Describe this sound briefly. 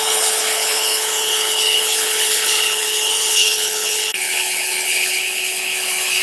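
An electric power tool running steadily with a motor whine.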